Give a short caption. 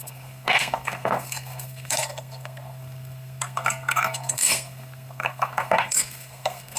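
Steel axe head, steel square and metal scriber handled on a wooden workbench: irregular metal clinks and taps as the tools are set down and picked up, with short scratches of the scriber marking the head. A steady low hum runs underneath.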